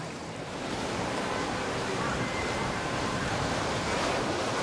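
Water rushing and splashing in the wake of a passing motor yacht, with wind buffeting the microphone; it grows louder about a second in.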